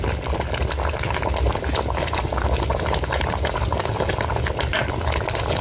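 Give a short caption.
Dal dhokli bubbling at a simmer in a metal pot, with a few sharp clinks of a spoon against the pot as it is stirred.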